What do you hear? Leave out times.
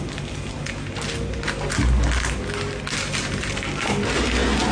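Thin clear plastic film crinkling and crackling in irregular faint bursts as hands peel and gather it from under a sheet of rolled-out dough.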